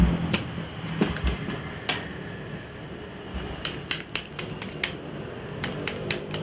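Domino playing cards being gathered and handled on a tabletop: a scatter of sharp clicks and taps, crowded together in the second half, over a low steady room hum.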